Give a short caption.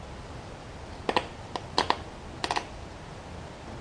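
A handful of short, light clicks and taps, some in quick pairs, from long metal bolts being drawn out of a plastic air filter housing by hand.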